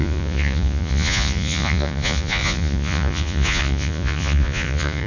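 Hands rummaging through a cardboard box of supplies: scattered rustling, crinkling and light knocks of packages being moved, with a dull thump near the end over a low steady hum.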